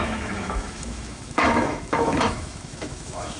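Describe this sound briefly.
Gnocchi and tomato sauce sizzling quietly in a frying pan, with about five sharp clanks of metal cookware that ring briefly.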